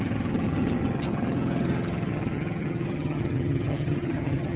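A motor vehicle's engine running steadily close by, a low hum that drifts slightly in pitch.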